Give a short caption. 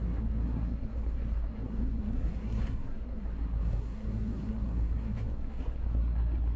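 Steady low road rumble and engine hum inside a moving road vehicle's cabin, the hum drifting up and down in pitch as the engine speed changes.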